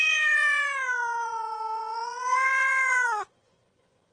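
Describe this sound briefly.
Domestic cat meowing.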